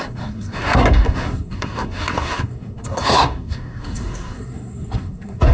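Sheet-steel roof rake trim being handled and worked onto its cleat: a few scattered thunks with faint rubbing between. The loudest is about a second in, and two more come close together near the end.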